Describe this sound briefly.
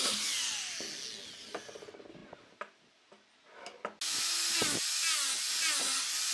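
Angle grinder with a sanding disc running against wood, its motor pitch wavering up and down as it is pressed into the work.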